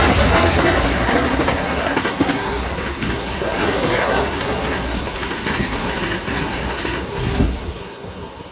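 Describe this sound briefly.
Amtrak passenger train led by a GE P42DC diesel locomotive approaching and passing at speed.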